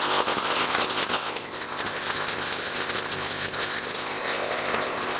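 Iberico pork and cut onion frying in a frying pan over a Coleman gasoline single burner: a steady crackling sizzle.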